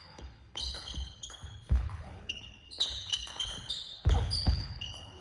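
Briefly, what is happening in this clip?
Table tennis rallies: the plastic ball clicking quickly off the rubber bats and the table, and sports shoes squeaking in short high chirps on the hall floor.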